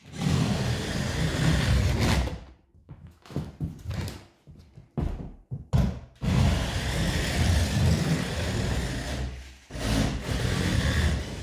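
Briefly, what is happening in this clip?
Small electric motor and gearbox of a toy RC car whirring as it drives across a wooden floor.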